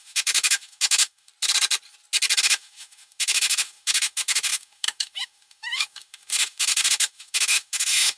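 Cordless jigsaw cutting round holes through plywood, its blade rasping in short stop-start bursts, two or three a second, with brief gaps between.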